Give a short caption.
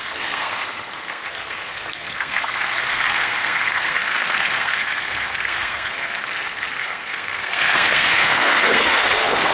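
Small sea waves lapping at the shore.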